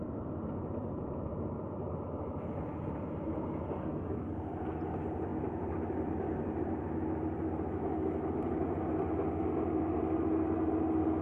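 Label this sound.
combine harvester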